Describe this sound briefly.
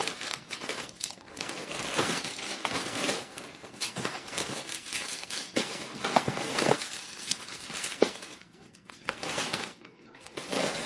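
Plastic packaging, a grey mailer bag and clear plastic bags, crinkling and rustling in irregular bursts as it is handled and pulled open.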